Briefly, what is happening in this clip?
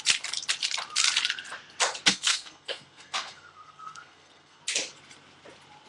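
Trading cards being flipped through by hand and set down onto stacks on a glass tabletop.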